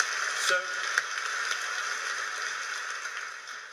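Audience applauding in a large hall, heard from a played-back debate recording; it dies down near the end.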